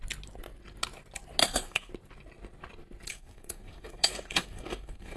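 Metal spoon clinking and scraping against a plate while scooping vegetable salad, a string of short sharp clicks, a few ringing briefly, with close-miked chewing between them.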